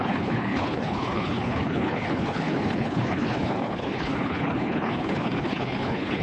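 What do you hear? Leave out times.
GCI wooden dueling roller coaster train running along its wooden track, heard on board as a steady loud rumble. A few short rising-and-falling whoops from riders sound over it.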